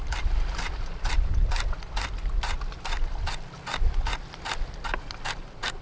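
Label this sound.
knife chopping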